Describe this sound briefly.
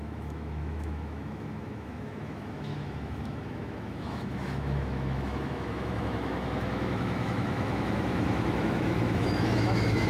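A large truck's engine running nearby.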